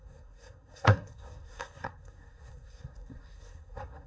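One sharp knock about a second in, then a few lighter clicks and taps: small objects being handled and set down on a workbench.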